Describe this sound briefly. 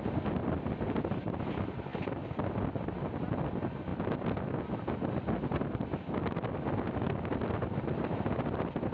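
Express train running at speed, heard from an open coach window: wind buffeting the microphone over the steady rumble of wheels on the track, with faint scattered ticks.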